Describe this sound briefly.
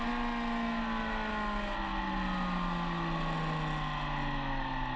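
Yamaha FJR1300's inline-four engine under load at track speed, heard from the tail of the bike over steady wind rush. The engine note rises and falls smoothly through the corners.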